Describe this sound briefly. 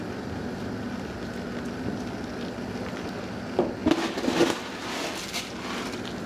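Wooden spoon stirring noodle soup in a large pot over a steady hiss.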